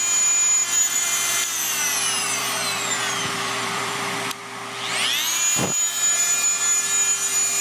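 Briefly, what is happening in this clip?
Fein Multimaster oscillating multi-tool with a round grout-removal blade running against tile grout, a steady high whine.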